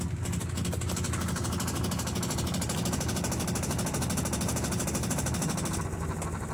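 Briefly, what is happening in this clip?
Sharp automatic washing machine on spin-dry, its drive and tub making a loud, fast, rough knocking rattle: the very noisy spin that the repairer traces to a defective tub assembly.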